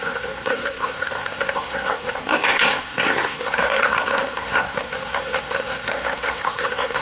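Drops of gram-flour batter falling through a perforated metal ladle into hot oil, the oil sizzling steadily as the boondi fry, with a few scrapes and taps of the batter being worked across the ladle, loudest about two and a half seconds in.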